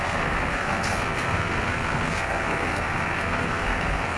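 Steady rumble and hiss of a tow vehicle's engine idling as it backs a boat trailer down a launch ramp.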